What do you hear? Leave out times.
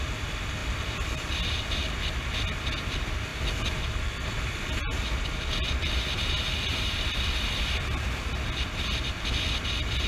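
Honda CB motorcycle cruising at steady highway speed, heard mostly as wind rushing and buffeting over the camera microphone, with the engine and road noise underneath.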